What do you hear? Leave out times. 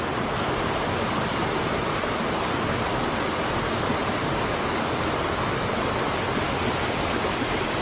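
Mountain stream rushing over rocks and small cascades.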